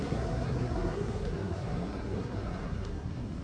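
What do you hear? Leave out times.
A steady mechanical hum with a low rumble and a few held tones.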